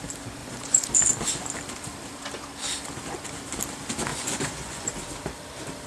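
A dog and a cat playfighting on bedding: scuffling and rustling of paws and fur against the covers, with scattered light clicks and knocks and a busier flurry about half a second in.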